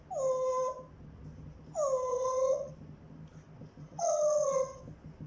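African grey parrot giving three drawn-out whining calls, each sliding down in pitch, about two seconds apart.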